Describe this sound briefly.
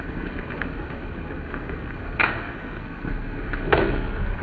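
Shrimp batter shallow-frying in hot oil in a pan, sizzling and crackling steadily, with a few sharp clicks of slotted metal tongs knocking against the pan as the pieces are turned.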